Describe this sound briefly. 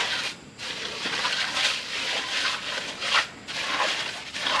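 Sand and cement being worked with hand tools: repeated gritty scraping and crunching strokes.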